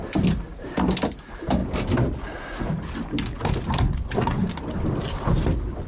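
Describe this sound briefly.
Irregular knocks, clatters and thumps of fishing gear and a small pink snapper being landed and handled in a boat, over low wind rumble.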